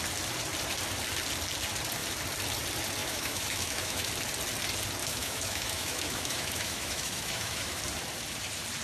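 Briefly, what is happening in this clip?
Steady rain falling on a paved street and plants, a dense hiss of drops.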